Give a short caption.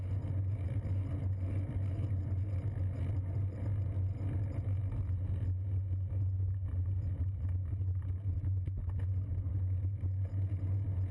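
Steady low rumble of riding noise, wind and road vibration, picked up by a camera mounted on a bicycle's seat post as it rolls over wet city streets.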